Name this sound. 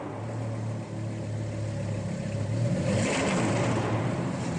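car engine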